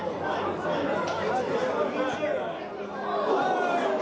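Several voices calling and shouting over one another on a football pitch during play: players and bench chatter, with no commentary.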